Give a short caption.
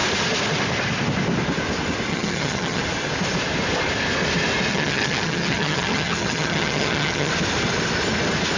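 Freight train of open gondola wagons rolling past close by: a steady loud rumble and clatter of wagon wheels over the rails, with a thin steady high tone running above it.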